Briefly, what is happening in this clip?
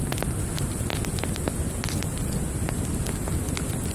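Wood campfire of split logs stacked in a cone, crackling with irregular sharp pops over a low rumble of flame. A steady high-pitched hiss of grasshoppers runs underneath.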